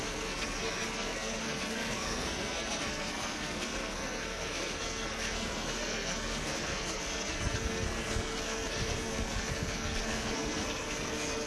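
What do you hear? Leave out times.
Horizontal cardboard baler line with its feed conveyor running: a steady mechanical hum carrying a few faint held tones.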